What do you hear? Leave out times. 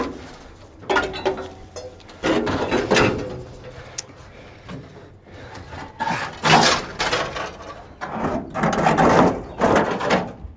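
Rusted sheet-metal body panels being shifted on a steel trailer deck: irregular scraping and clunking.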